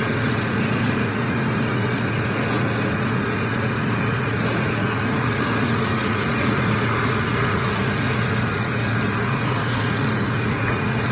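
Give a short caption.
Handheld shower sprayer running steadily, water spraying onto a German Shepherd's wet coat to rinse out the shampoo, with a steady low hum underneath.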